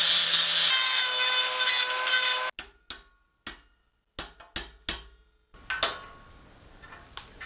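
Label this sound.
angle grinder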